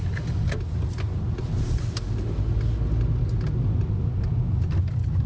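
Steady low rumble of a car driving slowly along a road, heard from inside the cabin, with scattered light clicks over it.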